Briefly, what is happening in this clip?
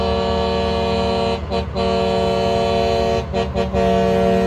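Truck air horns blowing as lit trucks roll past.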